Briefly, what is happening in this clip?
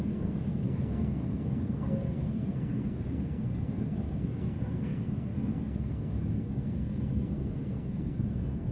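EP2D electric multiple-unit train running between stations, heard from inside the passenger car: a steady low rumble from the wheels on the track and the running gear, with a few faint clicks.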